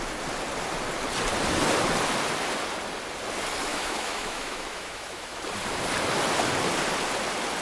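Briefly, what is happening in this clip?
Ocean surf: waves breaking and washing over rocks.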